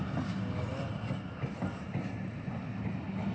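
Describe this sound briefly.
Pakistan Railways passenger coaches rolling past along a platform: a steady rumble and clatter of wheels over the rail joints.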